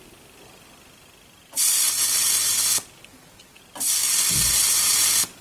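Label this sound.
electric arc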